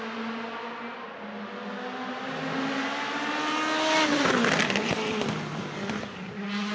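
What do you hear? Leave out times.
Rebellion R-13 LMP1 prototype's Gibson GL-458 4.5-litre V8 at full throttle, accelerating through the gears as the car passes by. The engine pitch climbs and drops sharply at each upshift.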